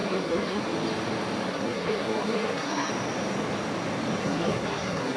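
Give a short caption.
Cable-hauled funicular car running along its rails.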